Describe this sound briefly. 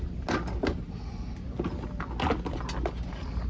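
Small plastic and metal parts clicking and clattering as a hand handles a clear plastic organizer box of crimp connectors: a few sharp clicks.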